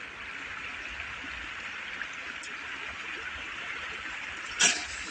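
A long-handled rake knocking once among the branches of a fruit tree, a short rustling knock about five seconds in, over a faint steady hiss.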